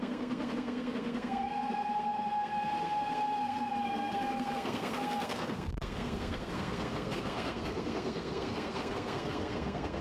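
Steam locomotive passing close by at speed, with its steam whistle sounding one long steady blast from about one and a half seconds in to about five seconds in. After a brief break around five and a half seconds in, a dense rush of exhaust and train noise carries on, then fades away at the end.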